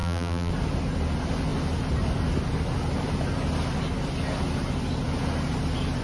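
Chao Phraya River express boat's engine running steadily underway, with water rushing along the hull and wind buffeting the microphone.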